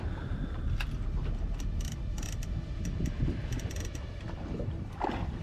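Large conventional fishing reel clicking and ratcheting as it is worked by hand, a scatter of sharp clicks over a steady low wind rumble.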